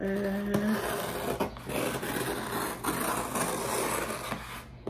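Cardboard box being opened by hand: cardboard rubbing and scraping, with a few small knocks.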